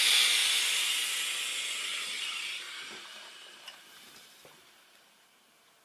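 Steam iron hissing as it presses a folded fabric edge, the hiss fading away over about five seconds, with a couple of faint small knocks near the end.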